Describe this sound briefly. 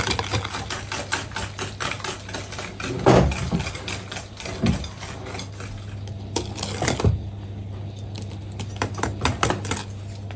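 Wire whisk beating eggs and oil in a glass bowl: fast, even clicking of the wires against the glass.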